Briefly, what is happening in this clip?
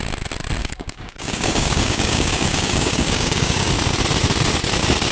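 Ground fountain fireworks spraying sparks: dense crackling with many sharp pops.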